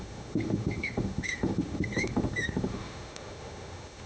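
Dry-erase marker writing on a whiteboard: quick scratchy strokes of the felt tip, with a run of short high squeaks between about half a second and under three seconds in.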